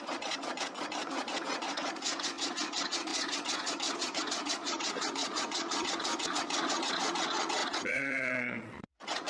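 Homemade miniature chaff cutter, a small electric motor belt-driving a flywheel-mounted cutter, chopping green grass stalks with a fast, even clatter of about six cuts a second. About eight seconds in, a short, loud animal call cuts across it, then the sound drops out for a moment before the chopping resumes.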